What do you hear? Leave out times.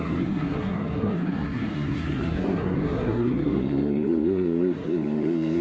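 Motocross bike engine under hard racing throttle, its pitch climbing and dropping again and again as the rider accelerates, shifts and backs off for corners.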